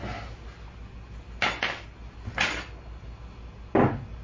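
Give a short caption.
Metal clinks and clatter of a helping-hands soldering stand being handled on a wooden workbench while its clip arms are positioned.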